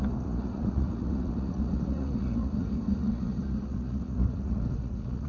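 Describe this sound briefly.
Steady road and engine noise inside a car cruising on a highway.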